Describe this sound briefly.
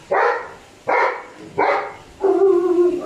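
Dogs barking repeatedly.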